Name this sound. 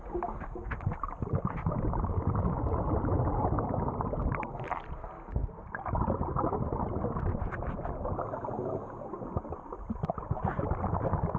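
underwater water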